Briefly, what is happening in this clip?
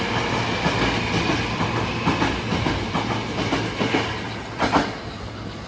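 Hankyu 1000 series electric train pulling out of the station. Its motor whine rises in pitch as it accelerates, and the wheels click over rail joints as the cars pass.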